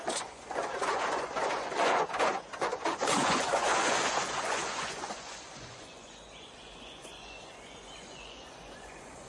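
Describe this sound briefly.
A heavy bundle crashing and tumbling down a rocky slope.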